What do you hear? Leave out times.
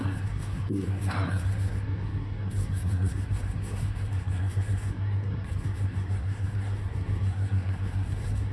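Fine, rapid scratching of 250-grit wet sandpaper rubbed by hand along the raised urushi lacquer and clay-powder filling of a crack in an earthenware vase, sanding the kintsugi repair's first layer down flush. It stops briefly a few times, over a steady low hum.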